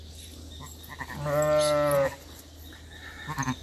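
A sheep bleating once, a single steady call of just under a second about one and a half seconds in.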